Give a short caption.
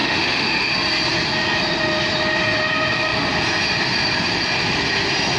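Long freight train rolling slowly past, its cars' steel wheels on the rails giving a steady rumble with several sustained high-pitched squealing tones from the wheels.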